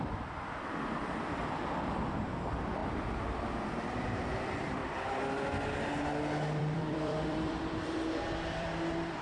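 Road traffic passing close by on a city street. From about four and a half seconds in, a vehicle's engine note climbs in steps as it accelerates.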